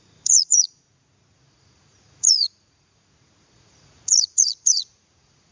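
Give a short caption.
Male buxtoni white-eye (pleci buxtoni) calling.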